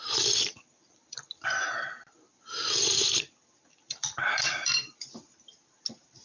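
A person slurping ramen noodles from a bowl: four noisy slurps of about half a second each, with a few faint clicks between them.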